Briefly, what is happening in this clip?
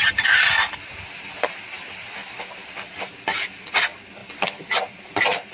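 Metal spatula scraping and clinking against a metal wok as chicken pieces and spice paste are stirred.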